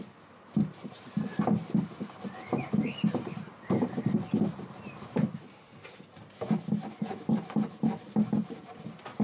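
A cloth rubbed and dabbed over carved, charred wooden panels, in quick, uneven strokes that start about half a second in and carry on.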